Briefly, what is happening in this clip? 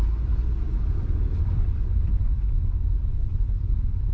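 Steady low rumble of a car driving, heard from inside the cabin.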